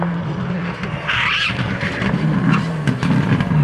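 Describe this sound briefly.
Citroën DS3 rally car engine, its revs rising and dropping sharply again and again through gear changes and lifts of the throttle.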